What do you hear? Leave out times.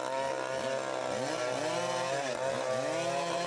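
Two two-stroke chainsaws, a Stihl MS 381 among them, running together while ripping a large trembesi log lengthwise. Their engine pitch keeps rising and falling as the chains load up in the wood and rev free.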